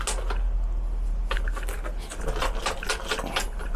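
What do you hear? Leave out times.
Rattling from the Trek Domane's head tube and front IsoSpeed as the front end is rocked by the handlebar.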